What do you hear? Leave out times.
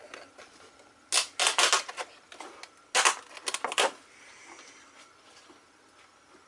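Stiff plastic blister packaging crackling as it is handled and its backing plate is pulled off.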